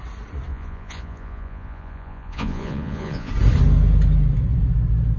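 Chevy LS V8 in a 1950 Ford F1 pickup being started: the starter cranks briefly about two seconds in, the engine catches with a quick flare of revs and settles into a steady, loud idle.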